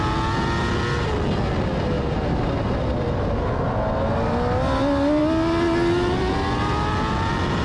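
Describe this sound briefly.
TQ midget race car's engine heard onboard at racing speed.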